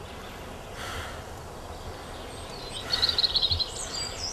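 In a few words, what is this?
birds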